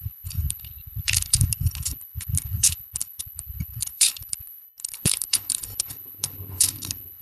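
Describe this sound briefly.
Acrylic beads clicking and rattling against a clear plastic compartment tray and each other as they are picked through and sorted: many irregular, sharp clicks. A low rumble runs under the clicks in two longer stretches.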